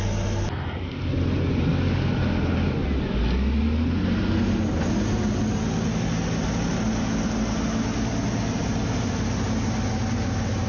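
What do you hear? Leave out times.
Caterpillar 950F wheel loader's diesel engine running steadily.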